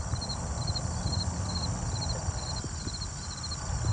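Wind rumbling on the microphone in uneven gusts, over insects chirping in a steady, high, pulsing rhythm of two to three chirps a second.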